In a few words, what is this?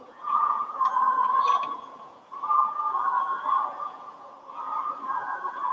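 voice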